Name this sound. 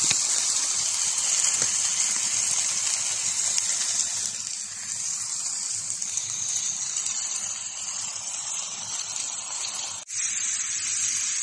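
frying food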